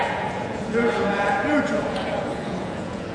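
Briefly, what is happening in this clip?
People shouting across a reverberant gymnasium.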